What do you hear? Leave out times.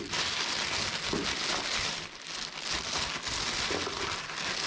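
Plastic wrapping crinkling and rustling as the contents of a geocache container are handled and unwrapped.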